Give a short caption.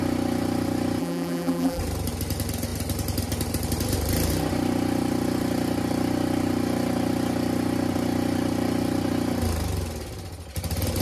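Briggs & Stratton 6 HP Intek single-cylinder engine on a pressure washer running steadily at speed.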